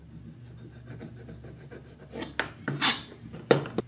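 Craft knife blade cutting and scraping through a tiny wooden plug against a plastic cutting mat: faint ticks at first, then a few short scraping strokes from a little after two seconds in, the loudest near three seconds.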